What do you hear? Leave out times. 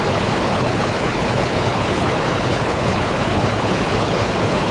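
Steady, even hiss of room tone with a faint low hum underneath.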